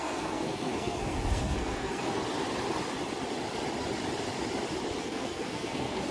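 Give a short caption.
Ocean surf breaking and washing up the shore in a steady rush.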